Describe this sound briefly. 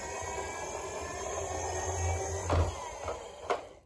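Toy garbage truck rolling along a wooden ramp, its plastic wheels and gearing giving a steady whir that builds slightly.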